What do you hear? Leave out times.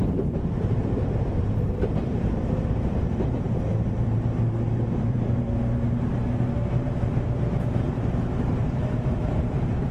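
413-series electric train running, heard from the cab of its motor car: a steady rumble with a motor and gear whine that rises slowly in pitch as the train gathers speed. The air conditioning adds a loud hum.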